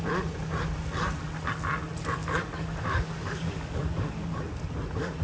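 A jet ski engine runs out on the water as a steady low hum that fades away about two-thirds of the way through. Irregular short, higher-pitched bursts sound over it.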